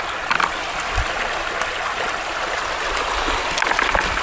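Steady rush of flowing river water, with a few short sharp clicks and scrapes of a hand tool on bedrock: one about half a second in and a louder cluster near the end.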